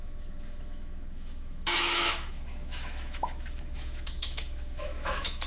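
Small dog being handled on a grooming table: a short noisy burst about one and a half seconds in, then a brief rising squeak and a few light clicks, over a steady low hum.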